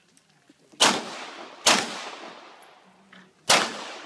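Four pistol shots from a CZ SP-01 Shadow 9mm, fired as two pairs: one pair about a second in, the next about three and a half seconds in. Each shot is followed by a long fading echo.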